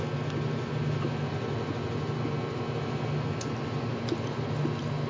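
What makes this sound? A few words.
spoon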